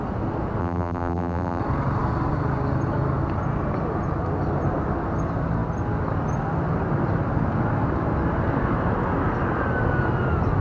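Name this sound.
traffic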